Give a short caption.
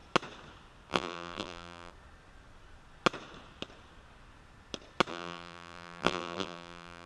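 'Open Grave' 200-gram aerial repeater cake firing.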